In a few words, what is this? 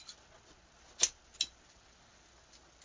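ribbon handling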